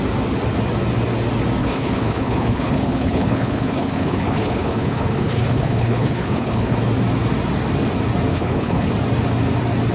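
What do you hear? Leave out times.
DMS 5-axis CNC router running: a steady low hum with a faint high whine, holding level throughout.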